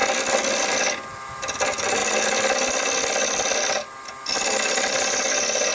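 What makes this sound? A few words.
wood lathe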